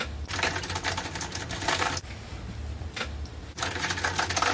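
Rapid typing on a computer keyboard: two runs of quick key clicks with a pause of about a second and a half between them.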